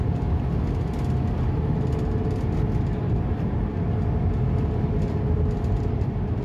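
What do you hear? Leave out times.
Scania articulated bus heard from inside the cabin while under way: a steady low engine and road drone with a steady whine over it.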